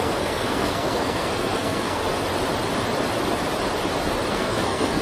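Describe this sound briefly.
Floodwater pouring off the deck of an elevated road bridge in many sheets: a steady rush of falling water.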